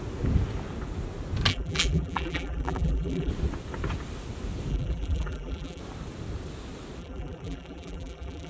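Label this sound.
rifle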